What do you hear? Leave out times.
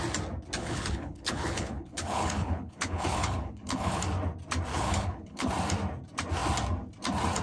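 Hand-operated flatbed knitting machine.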